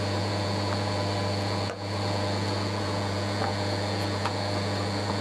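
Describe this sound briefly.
Electric machine running with a steady, low hum.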